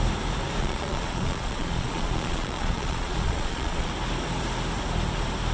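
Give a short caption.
A sportfishing boat's engines running steadily at trolling speed, a low drone under the rushing of the churned-up wake water.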